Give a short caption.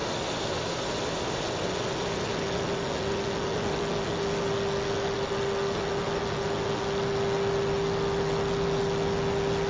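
Metal lathe (1972 Weiler Matador SV) turning out the inside of a tough steel ring blank, played back sped up sixteen-fold.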